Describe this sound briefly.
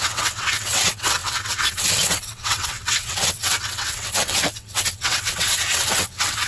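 Small kitchen knife slicing through crisp baked puff-pastry squares: faint, irregular scratchy crackles as the blade cuts the flaky layers.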